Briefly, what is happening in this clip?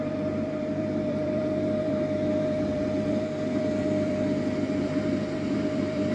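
Steady hum of aquarium pump equipment running, with a constant mid-pitched tone over an even background noise.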